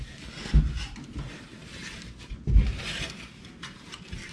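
Rustling of white protective wrapping and handling of a plastic grille as it is pulled out of a cardboard box, with a couple of soft bumps.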